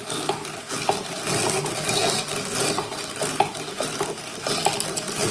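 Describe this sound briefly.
Hand-cranked drum carder turning, its wire-toothed drums combing cotton fibres with a continuous dry rustle.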